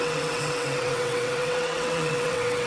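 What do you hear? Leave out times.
Filter Queen Majestic canister vacuum running with a steady whine while its power nozzle is pushed over carpet.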